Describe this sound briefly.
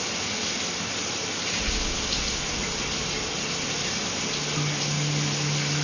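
Shower running: water spraying from a showerhead into a tiled shower, a steady even hiss.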